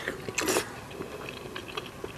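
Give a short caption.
A person quietly chewing mouthfuls of spicy pig brain, with frequent short mouth clicks and smacks picked up close by a clip-on microphone.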